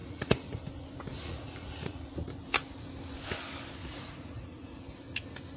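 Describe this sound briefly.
Steel wok of fresh stinging nettles cooking over a wood fire: scattered sharp clicks and crackles.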